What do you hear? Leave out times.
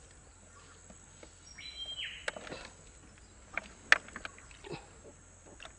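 Scattered small clicks and taps as a nylon gill net is pulled up hand over hand over the side of a wooden boat.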